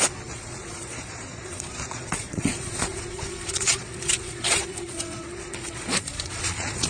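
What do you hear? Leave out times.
Handling noise from a textile motorcycle jacket: fabric rustling with a scatter of short, sharp clicks and scrapes from its zippers and fasteners as it is folded and worked by hand.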